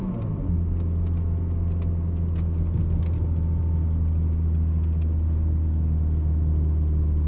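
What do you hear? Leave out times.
Car engine heard from inside the cabin while driving, running at a steady note.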